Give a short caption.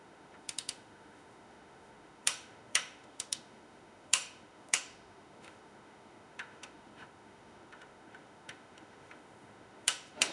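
Click-type torque wrench ratcheting and clicking as bolts on a new oil pump are tightened to 8 N·m. Irregular sharp metallic clicks.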